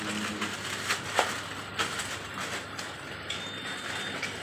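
General background noise of a shop counter: an even clatter with scattered sharp clicks and knocks, and a short high beep about three and a half seconds in.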